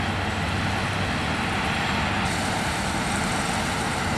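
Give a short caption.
Claas Lexion 670 Terra Trac combine harvester working in the field while threshing soybeans: a steady engine drone mixed with the rushing noise of the threshing and residue-spreading machinery.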